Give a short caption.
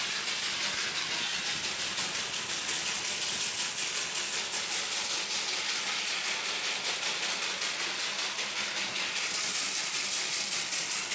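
Darjeeling Himalayan Railway narrow-gauge steam locomotive working steadily, its exhaust chuffing in a fast, even rhythm with steam hiss, heard from a coach window together with the rumble of the train running.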